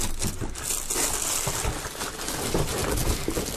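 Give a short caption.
Clear plastic packaging bag crinkling and rustling as a boxed bug zapper is pulled out of its cardboard box, with cardboard rubbing and small handling knocks.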